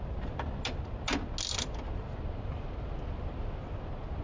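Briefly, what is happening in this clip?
Metal clicks and clinks of a wrench being fitted onto the serpentine belt tensioner.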